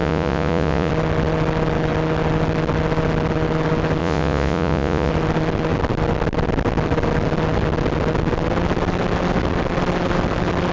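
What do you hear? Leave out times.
Electric motor and propeller of an FPV radio-controlled plane under power, a steady droning hum with heavy wind rush, heard from the plane itself.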